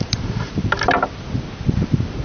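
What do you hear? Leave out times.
A knife cutting dates on a wooden cutting board gives a few sharp knocks.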